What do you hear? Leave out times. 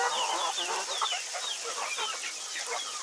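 A flock of chickens clucking, many short overlapping calls.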